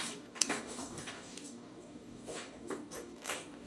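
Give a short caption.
Eating close to the microphone: chewing and crunching of naem and crispy fried garlic and chilies, heard as a string of short crunches and clicks. Light knocks come from food being picked from the tray.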